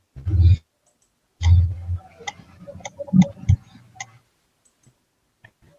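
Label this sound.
clicks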